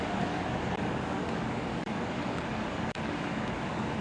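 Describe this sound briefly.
Steady hum of city traffic heard from high above the streets: an even, unbroken wash of noise.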